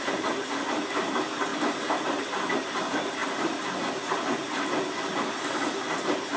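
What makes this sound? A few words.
washing machine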